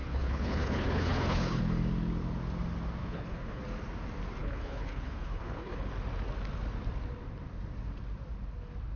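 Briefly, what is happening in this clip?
A car driving past on the street.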